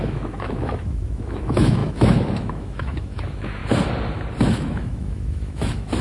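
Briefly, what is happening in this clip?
Assault rifles firing irregular single shots, about seven sharp reports, some in quick pairs.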